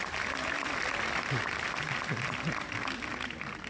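Audience applauding, a dense patter of many hands clapping that tapers off near the end.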